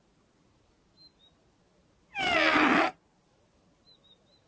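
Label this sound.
toy trumpet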